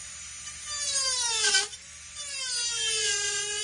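Master Carver micromotor carving handpiece with a taper burr, running at high speed with a high whine and cutting into basswood. Its pitch sags as the burr bites into the wood and climbs back as the load eases, with a sharp dip a little under two seconds in.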